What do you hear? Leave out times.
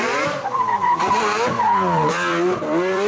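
Rotary engines of drift cars, among them a Mazda RX-7, revving hard up and down in quick rising and falling sweeps, over tyre squeal and skidding.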